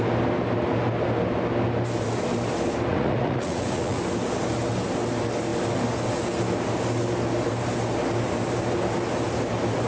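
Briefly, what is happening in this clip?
Gravity-feed paint spray gun hissing steadily as it sprays a car bumper, over a steady low mechanical drone.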